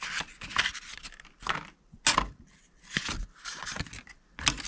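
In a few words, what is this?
rustling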